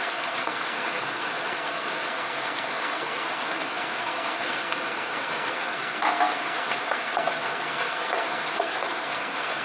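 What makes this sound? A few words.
spatula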